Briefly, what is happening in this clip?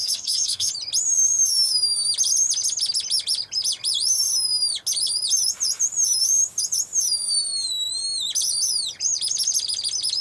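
Many wooden bird whistles chirping and warbling together in a dense imitation of a dawn chorus.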